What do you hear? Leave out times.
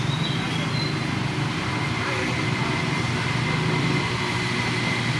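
Steady low engine rumble of passing or idling motor traffic.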